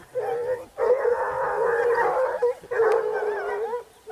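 A pack of scent hounds baying on a hare's line, several voices overlapping in long drawn-out cries. The cries come in three bouts with brief gaps, then a short cry near the end.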